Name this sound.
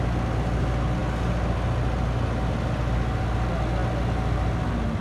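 diesel engine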